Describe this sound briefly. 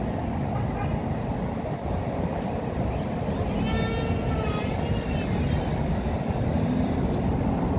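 Outdoor street ambience: a steady low rumble of traffic.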